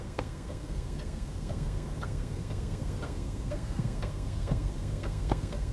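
Clock ticking steadily, about two ticks a second, over a faint low room hum, with one sharper click near the end.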